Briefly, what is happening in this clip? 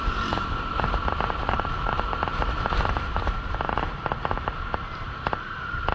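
Motorcycle ride heard through the camera microphone: dense crackling wind buffeting over the steady rumble of the engine and road, with a steady high-pitched whine running underneath.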